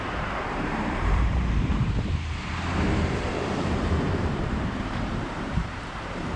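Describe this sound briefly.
Road traffic passing on wet tarmac, tyres hissing, mixed with wind buffeting the microphone.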